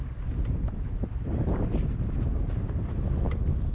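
Wind buffeting the microphone: a steady, heavy low rumble with no voice over it.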